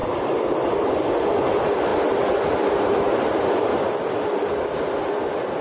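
A train running, heard as a steady rushing rumble that builds in the first second, holds, and eases slightly near the end.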